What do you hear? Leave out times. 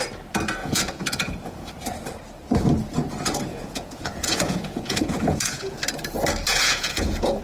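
Loose metal car parts from a 1965 Mustang clattering and clinking as they are handled and pulled out of a box, in a string of irregular knocks mixed with rustling.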